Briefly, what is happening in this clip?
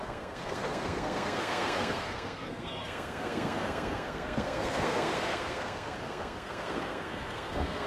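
Small waves breaking and washing up a sandy beach.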